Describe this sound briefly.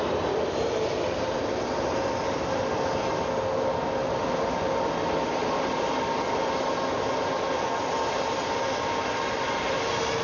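Boeing 737 MAX 8's CFM LEAP-1B turbofan engines whining steadily.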